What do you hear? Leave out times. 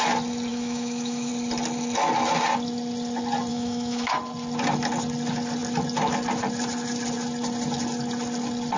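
Parts-washer pump humming steadily while solvent streams from its flexible hose onto a Honda CT110 cylinder head, with splashing and scrubbing. Sharp knocks and clicks at irregular intervals as the metal head is turned and set against the steel tub.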